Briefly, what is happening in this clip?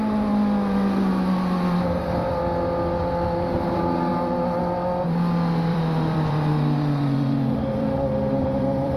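Motorcycle engine running under way.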